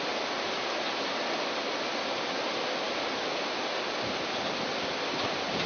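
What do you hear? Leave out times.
Heavy rain falling steadily: an even, unbroken hiss of a downpour.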